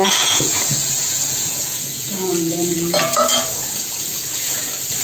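Hot, just-baked tel kadayıf (shredded-pastry dessert) sizzling steadily in its pan as cold sugar syrup is poured over it and soaks in.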